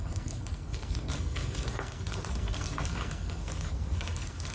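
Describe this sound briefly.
Thin plastic crinkling and rustling with scattered small clicks and taps, as plastic shirt inserts and bags are handled. A steady low hum runs underneath.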